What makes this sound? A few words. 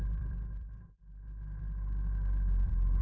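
ATV engine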